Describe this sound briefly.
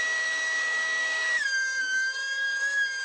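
DeWalt two-speed benchtop thickness planer running with a loud, high-pitched whine as it planes a cherry board. The pitch sits lower while the cutterhead is loaded by the board.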